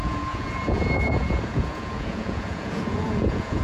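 Steady low engine rumble on a car ferry's vehicle deck, with faint voices in the background and a short thin tone about a second in.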